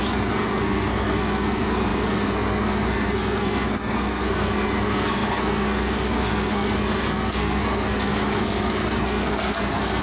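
Engine of a 2001 New Flyer D40LF transit bus, a Cummins Westport ISC-280, running steadily as heard inside the passenger cabin. A short click about four seconds in and another near the end.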